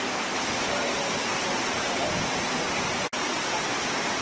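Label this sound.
noise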